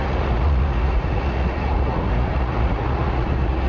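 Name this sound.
motorcycle engine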